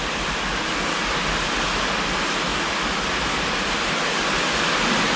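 Steady, even hiss of background noise, with no distinct events.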